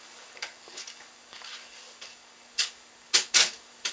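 Fly-tying tools and materials handled at the vise: a series of sharp clicks and taps, the loudest two close together about three and a half seconds in, with light rustling between.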